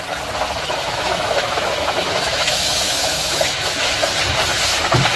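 Spinach poori deep-frying in hot oil in a kadai: a steady sizzle with fine crackling, building over the first two seconds as the oil bubbles around the dough.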